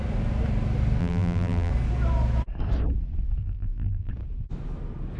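Low, steady rumble of an idling vehicle engine, which cuts off abruptly about two and a half seconds in. After the cut comes quieter street background with faint voices.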